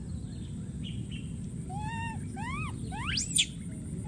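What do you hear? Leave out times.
Baby monkey calling over and over.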